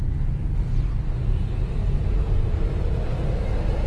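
A loud, steady low rumble with a faint higher tone that creeps slowly upward toward the end: a suspense drone in a horror film's soundtrack.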